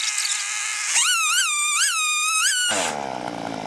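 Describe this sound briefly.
Earthquake E43 one-man post-hole auger's 43cc two-stroke engine running at high speed as the bit drills into clay soil, its pitch wavering up and down under load.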